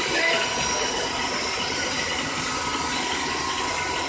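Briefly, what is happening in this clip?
Charter motorcoach rolling slowly past, a steady mix of engine noise and hiss, with faint voices underneath.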